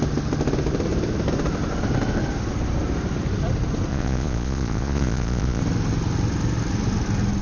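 Trials motorcycle engines running steadily at low revs as the bikes ride off at walking pace.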